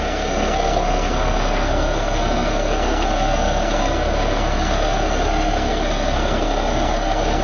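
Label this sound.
truck engine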